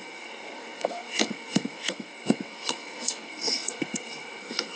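Computer keyboard keys pressed in a quick, irregular series of about a dozen clicks, starting about a second in.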